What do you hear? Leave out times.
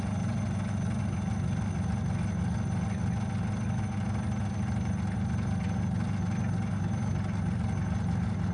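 Electric vacuum pump running with a steady, quite noisy drone, pumping the air out of a bell jar, while the electric bell inside keeps ringing continuously above it.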